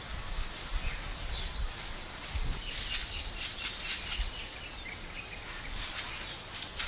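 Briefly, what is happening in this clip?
Outdoor ambience: a low rumble of wind on the microphone.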